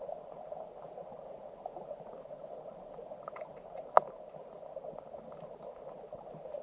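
Underwater sound of a shallow stream heard by a submerged camera: a steady, muffled rush of flowing water with scattered small clicks, and one sharp click about four seconds in.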